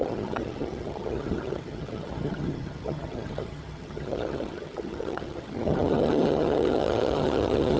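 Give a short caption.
Small surf waves washing up over sand, with wind buffeting the microphone.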